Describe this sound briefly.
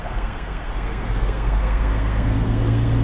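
Motor vehicles running outside the van.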